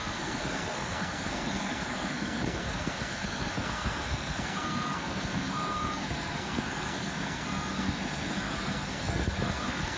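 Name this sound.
warning beeper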